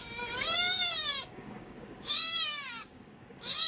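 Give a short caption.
A kitten meowing over and over.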